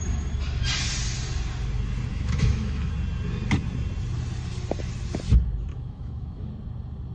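Low steady rumble of a Belanger conveyor car wash tunnel heard from inside the car. A hiss rides over it and cuts off suddenly about five and a half seconds in, with a single thump at the same moment.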